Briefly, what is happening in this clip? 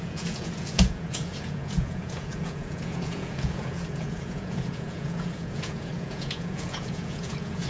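Basketball trading cards being flipped and slid through gloved hands, light rustling and ticking.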